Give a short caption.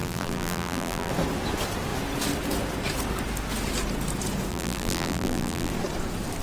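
Outdoor street ambience.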